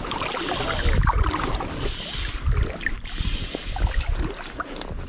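River water sloshing and lapping close to an angler wading while fly casting, with uneven low rumbles and patches of hiss that come and go.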